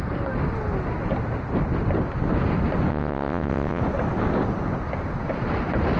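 Wind buffeting the microphone with a steady low rumble, over small waves washing across the sand in the shallows.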